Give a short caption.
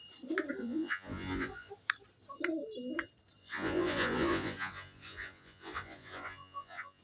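Chickens clucking softly in short low murmurs.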